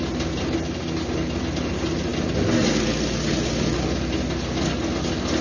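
Jansen GTS-1500E wood chipper's engine running steadily under load while it shreds eucalyptus branches, with a dense crackle of wood being chipped; the sound shifts and gets a little louder about two and a half seconds in.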